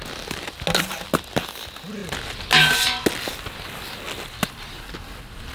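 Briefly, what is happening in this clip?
Inline skate wheels rolling on concrete, with a series of sharp clacks from skates striking the ground and park obstacles.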